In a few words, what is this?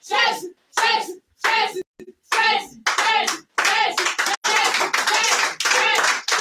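hand clapping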